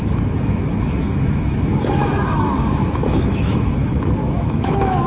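Tennis ball being hit and bouncing during a rally: three sharp pops, about two, three and five seconds in, over a steady low background rumble, with faint voices.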